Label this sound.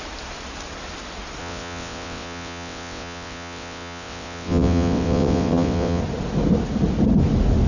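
thunderstorm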